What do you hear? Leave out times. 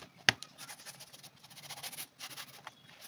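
Quick, repeated scraping strokes of a hand tool against the underside of a leather sandal, stripping leftover old sole material so the glue for the new sole will grip.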